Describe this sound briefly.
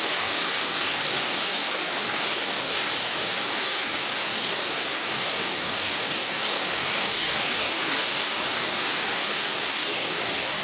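Steady rain falling, an even hiss with no pauses.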